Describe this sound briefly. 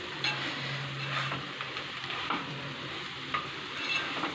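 A slotted spatula stirring bathua greens and potato in a nonstick kadai over a low flame, with a faint steady sizzle and a few scattered taps and scrapes of the spatula against the pan.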